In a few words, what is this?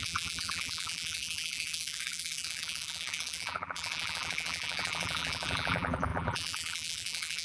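insect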